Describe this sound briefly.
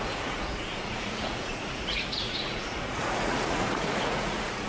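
Small waves breaking and washing up a sandy beach.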